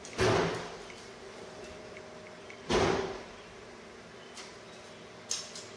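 Two heavy knocks about two and a half seconds apart, each dying away quickly, then a few light clicks near the end.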